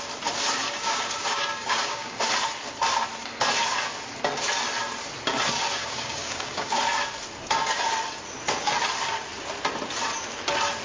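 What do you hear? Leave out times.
Clear plastic popcorn scoop scraping and clicking across a perforated stainless-steel popcorn-machine tray, with popped popcorn rustling as it is scooped.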